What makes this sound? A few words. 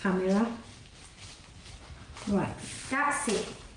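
voice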